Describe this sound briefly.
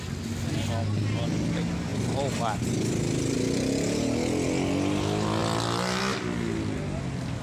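A motor vehicle engine speeding up.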